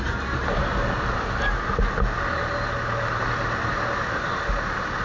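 Steady engine and road noise of a vehicle on the move, with two short knocks in quick succession about one and a half seconds in.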